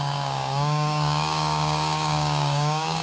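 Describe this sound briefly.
Two-stroke chainsaw run at full throttle, cutting into the trunk of a large elm.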